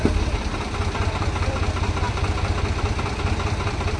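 Tractor diesel engine running steadily at low revs with an even low throb. A short sharp click comes just before the end.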